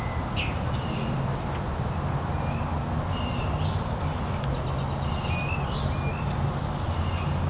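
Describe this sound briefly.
Small birds chirping in short, scattered calls.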